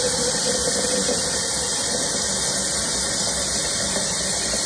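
Water from a kitchen faucet running steadily into a Krups Cool Touch stainless steel electric kettle, filling it.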